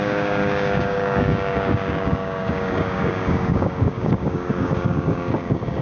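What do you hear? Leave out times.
Sentry 10V electromechanical warning siren sounding a steady chord of several tones.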